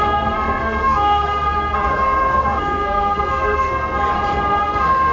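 Emergency vehicle siren sounding steadily, switching back and forth between two pitches about once a second, with faint street voices beneath.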